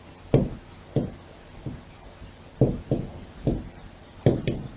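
Marker pen writing on a whiteboard: a handful of faint, short strokes, irregularly spaced.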